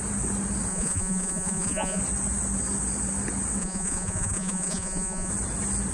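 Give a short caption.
Insects chirring steadily in one continuous high-pitched drone, with a faint low hum underneath.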